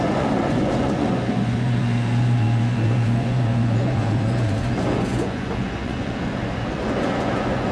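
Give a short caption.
Running noise inside a JR 817 series 3000 electric multiple unit at speed: steady rumble of wheels on rail.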